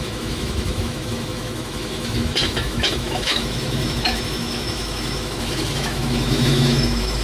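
Sharp metal clanks of steel track-chain links and pins being handled and set into a hydraulic track pin press: four knocks close together a little before the middle, over a steady machine hum.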